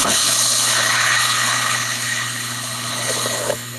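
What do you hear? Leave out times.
A vintage Nippon Chemi-Con 50 V, 1000 µF electrolytic capacitor bursting as it is driven past its rating.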